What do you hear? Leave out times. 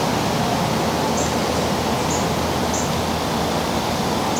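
Woodland ambience.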